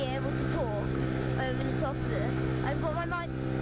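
Yamaha Raptor 700R quad's single-cylinder four-stroke engine running at a steady, unchanging pitch while the quad cruises along a grassy trail, with a voice over it.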